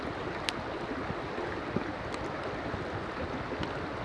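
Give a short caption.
Creek water running steadily, with scattered sharp clicks or pops over it.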